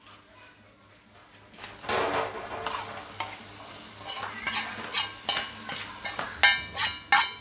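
Hot oil and fried chopped garlic poured from a frying pan into a pot of soup broth, sizzling as they hit it, starting about one and a half seconds in. A metal spoon scrapes the pan and clinks against it in a quick run of ringing knocks in the second half.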